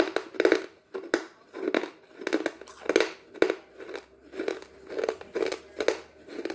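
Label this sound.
chalk chewing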